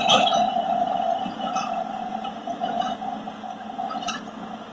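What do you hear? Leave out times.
Tractor and Massey Ferguson 2270 XD large square baler running while baling, a steady machine drone that fades steadily as the rig pulls away, with a few faint clinks.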